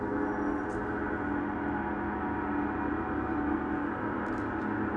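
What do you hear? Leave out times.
Large suspended gong played continuously: a steady wash of many overlapping ringing tones with no single strike standing out.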